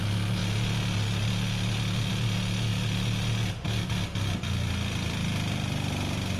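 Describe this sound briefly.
Pump of a hydraulic shop press running steadily as the ram presses the hub onto a supercharger nose-drive shaft.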